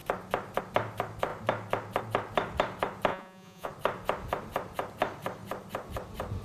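Chef's knife rapidly shredding red cabbage on a plastic cutting board: quick, even chopping strokes, about five a second, with a short pause about halfway through.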